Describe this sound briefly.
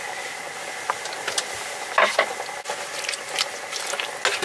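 Cooking at a stovetop pot: a utensil stirring and clinking against the pot in scattered knocks.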